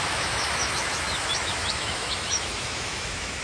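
Wind buffeting the microphone with a steady rushing noise, while a small bird sings a quick run of about ten high chirps from about half a second to two and a half seconds in.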